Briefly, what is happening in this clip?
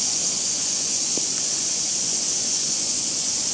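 Steady outdoor background noise: a constant high-pitched hiss over a low rumble.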